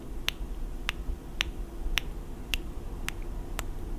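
Close-up kissing sounds made into a microphone: puckered lips making short, sharp kiss smacks, about seven in an even rhythm of roughly two a second.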